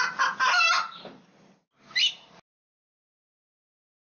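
A rooster crowing once, a crow of several quick syllables lasting about a second and a half, then a short high call about two seconds in.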